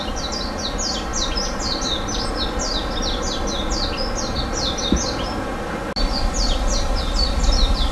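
A small songbird singing a rapid, unbroken run of short high chirps, with a brief pause about five and a half seconds in, over a steady low hum and rumble.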